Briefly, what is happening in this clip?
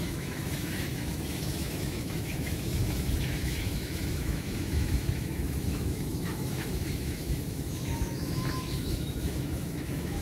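Outdoor garden ambience: a steady low rumble with a few faint, short bird chirps scattered through, some of them falling in pitch.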